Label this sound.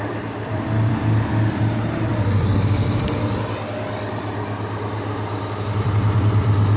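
engine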